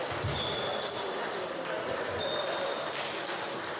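Table tennis balls pinging off tables and bats from several games at once, a quick, irregular series of short, bright clicks, over a murmur of voices in the hall. One louder thump comes about half a second in.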